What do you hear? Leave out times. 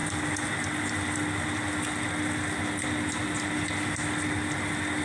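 Diced beef and carrots sizzling in a frying pan as oyster sauce is poured in: a steady hiss with scattered crackling pops, over a low steady hum.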